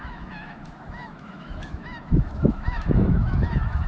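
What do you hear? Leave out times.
A large flock of snow geese calling continuously, a dense chorus of many overlapping honks.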